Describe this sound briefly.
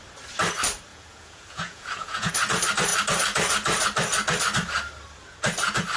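29cc two-stroke engine of a 1/5-scale Losi 5T RC truck being pull-started.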